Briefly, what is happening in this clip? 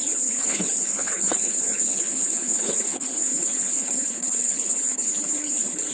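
Steady high-pitched insect chorus, one unbroken shrill tone.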